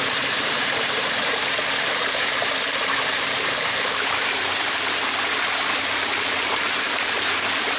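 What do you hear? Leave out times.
Home waterfall water feature, water running and splashing steadily.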